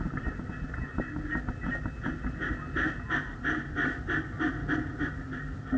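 Ride-on miniature backyard train running along its track: a quick, regular beat of breathy puffs, about three a second, over a low running rumble.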